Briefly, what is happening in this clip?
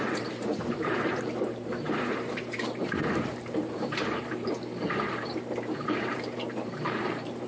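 Top-loading washing machine agitating a load of jeans in water on its jeans cycle.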